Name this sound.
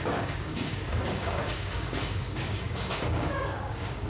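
child voice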